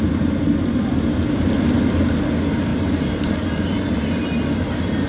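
A steady low mechanical hum with faint, scattered high ticks.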